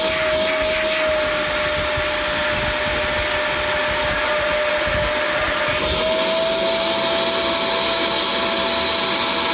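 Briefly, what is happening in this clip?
2001 Fantom Wildcat upright vacuum cleaner running with its brush roll on carpet: a steady motor whine.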